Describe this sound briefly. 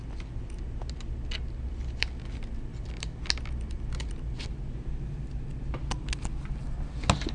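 Irregular light clicks and taps of handling, over a steady low hum.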